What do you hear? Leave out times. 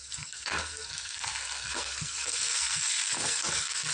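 Oil sizzling hard in a stainless steel kadai as cumin, curry leaves and crushed ginger-garlic fry.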